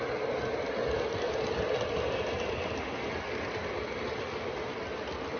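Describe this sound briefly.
O gauge model trains running on three-rail track: a continuous rolling rumble of wheels on the rails with a steady hum.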